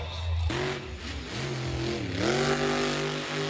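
Full-size monster truck engine revving loudly: its note dips in pitch and climbs back, then holds steady at high revs.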